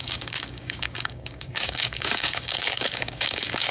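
Foil wrapper of a 2021 Panini Mosaic football card pack being opened, crinkling and crackling, sparser at first and denser and louder from about halfway through.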